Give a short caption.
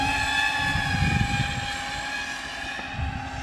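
Homemade RC plane's electric motor and propeller whining at a steady high pitch, rising slightly as it starts.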